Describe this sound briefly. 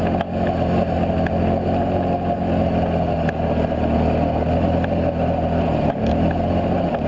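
Can-Am Outlander 650 XMR ATV's V-twin engine running steadily while riding a snowy trail.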